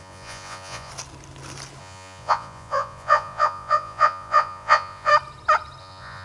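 A run of about ten wild turkey yelps, about three a second, each note breaking from a higher pitch to a lower one.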